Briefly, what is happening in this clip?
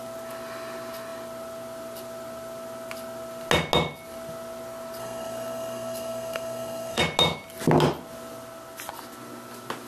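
Mallet striking a basket-weave stamp into vegetable-tanned leather on a metal plate.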